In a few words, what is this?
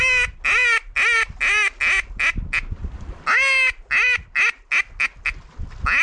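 duck call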